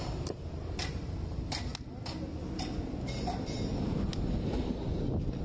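A machete chopping the husk of a fresh coconut in a run of sharp knocks about every half second, over a steady rumble of street traffic.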